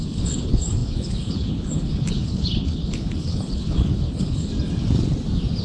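Small songbirds giving many short, high chirps and calls over a steady low rumble, with two faint clicks a little past the middle.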